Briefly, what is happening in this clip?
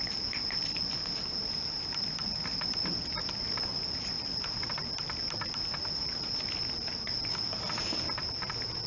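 Crickets trilling steadily at a high pitch in the background, overlaid by scattered small clicks and crunches of cats eating dry kibble off newspaper.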